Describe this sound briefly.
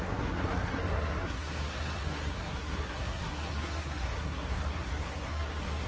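Steady low engine rumble.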